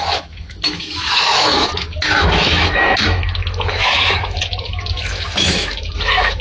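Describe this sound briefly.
A long metal spoon stirring thick curry gravy in a steel kadhai.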